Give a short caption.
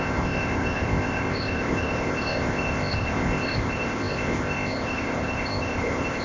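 Steady low rumble of a distant approaching VIA Rail EMD F40PH-2 diesel locomotive under outdoor background noise.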